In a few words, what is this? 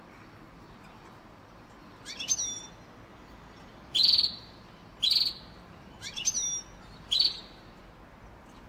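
goldfinch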